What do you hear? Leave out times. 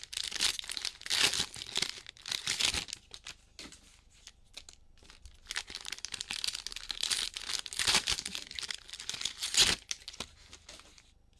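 Plastic cello-pack wrappers of 2021 Mosaic football trading cards being torn open and crinkled by hand. The crinkling comes in four spells with short quieter gaps between them.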